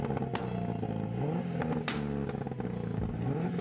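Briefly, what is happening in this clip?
Renault 5 Turbo's mid-mounted turbocharged four-cylinder engine being revved repeatedly while stationary, the pitch rising and falling with each blip.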